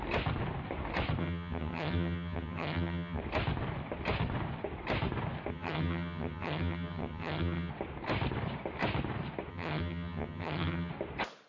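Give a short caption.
AA-12 fully automatic 12-gauge shotgun firing, fresh out of about ten minutes under water and still cycling.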